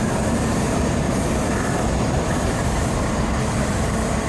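A car ferry's engines running as the ship pulls away from its berth. They make a steady low rumble with a faint hum running through it.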